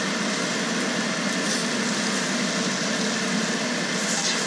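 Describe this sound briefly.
Eggs and scallops frying in a nonstick wok, a steady sizzle over a constant hum, with a few light taps of the slotted spatula against the pan.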